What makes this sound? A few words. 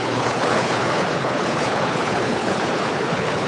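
ocean waves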